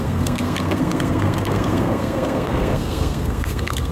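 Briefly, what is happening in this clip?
Border terrier nosing and mouthing a plastic ball on asphalt.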